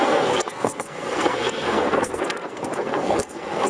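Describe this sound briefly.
City street traffic, heard from a moving bicycle.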